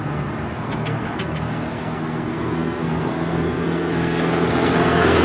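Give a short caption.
1985 Honda GL1200 Gold Wing's flat-four engine running at low speed as the motorcycle rides past.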